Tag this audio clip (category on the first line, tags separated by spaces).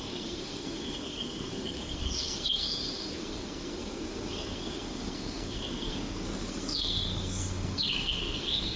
Soundscapes > Nature
weather-data natural-soundscape field-recording nature raspberry-pi soundscape sound-installation Dendrophone alice-holt-forest modified-soundscape artistic-intervention phenological-recording data-to-sound